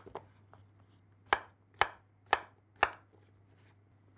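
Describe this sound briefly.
Chef's knife dicing zucchini on a wooden chopping board: a dozen or so sharp knocks of the blade through the flesh onto the board, unevenly spaced.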